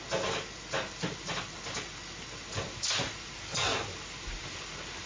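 A string of short, irregular crackles and rustles, the two loudest about two and a half and three and a half seconds in, over a pot of soup simmering on a gas stove.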